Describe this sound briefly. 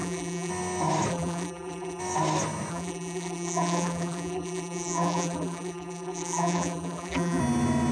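CNC milling machine's end mill cutting metal under flood coolant, the spindle running with a steady tonal hum.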